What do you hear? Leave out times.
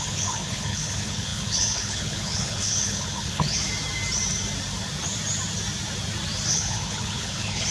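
Birds calling in the forest.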